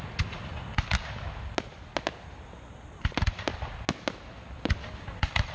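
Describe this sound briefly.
Aerial fireworks shells bursting in quick, irregular succession: many sharp bangs over a continuous low rumble.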